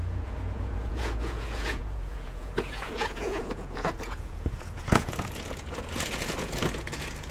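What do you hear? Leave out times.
Clear plastic bags crinkling and rustling as they are handled and rummaged through, with sharp irregular clicks of laptop RAM sticks knocking together inside.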